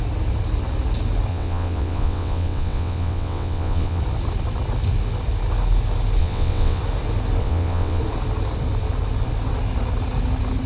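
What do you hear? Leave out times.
Steady low rumble of background noise.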